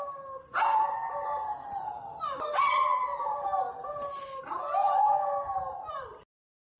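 A small white dog howling: three long howls about two seconds apart, each sliding slightly down in pitch, stopping shortly before the end.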